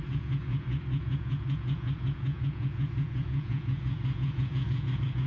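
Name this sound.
tractor engine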